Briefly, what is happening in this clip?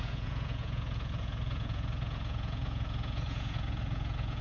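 Engine of a heavily loaded timber truck pulling slowly through mud on a dirt track, running steadily under load.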